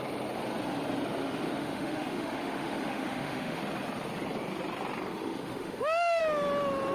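Helicopter flying low over the water nearby, its rotor noise a steady rushing din. About five and a half seconds in, a person gives a loud, long call that rises, then slowly falls in pitch, over the helicopter noise.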